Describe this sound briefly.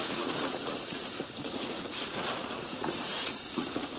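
Handling noise of a nylon business bag: fabric rustling with soft, irregular taps and clicks as gloved hands move its handles.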